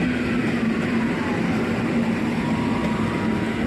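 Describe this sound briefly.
Regional electric multiple units passing through a station.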